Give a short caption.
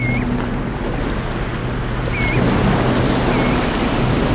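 Wind and surf noise on an open shore.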